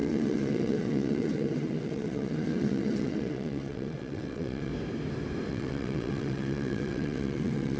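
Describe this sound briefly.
ÖBB class 1016 Taurus electric locomotive hauling a track-construction train of hopper wagons and track machines past.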